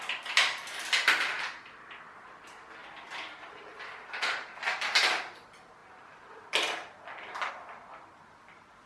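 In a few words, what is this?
marble run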